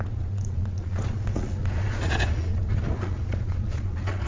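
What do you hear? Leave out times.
Persian cats eating up close: chewing and mouth noises as many small clicks, over a steady low hum.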